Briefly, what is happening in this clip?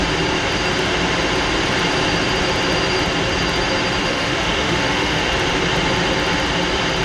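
Fouga Magister's twin Turbomeca Marboré turbojets running steadily in flight, heard from inside the cockpit: a constant rush of noise with a thin, steady high whine on top.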